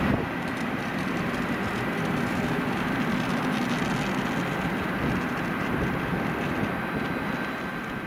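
ÖBB Railjet passenger train, its driving trailer leading, rolling slowly into a station: a steady rumble of wheels on rail with a thin high tone held over it, fading slightly near the end.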